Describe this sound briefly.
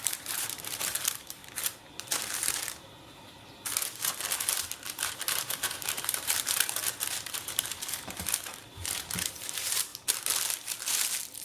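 Parchment paper crinkling and rustling as hands roll and twist it around a log of parsley butter.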